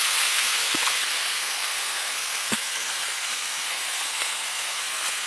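Steady high hiss of tropical jungle background, with a couple of footsteps knocking on the leaf-covered trail, about a second and a half apart.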